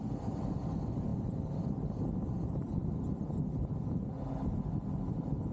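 Steady rumble of a topless Jeep driving, its road and engine noise mixed with wind buffeting the open-air microphone.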